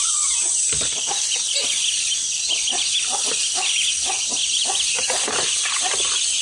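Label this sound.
chicken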